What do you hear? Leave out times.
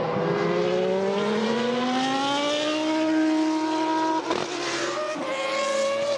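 Formula 1 cars' engines at high revs on track, the pitch climbing and dropping as they accelerate, shift gears and brake.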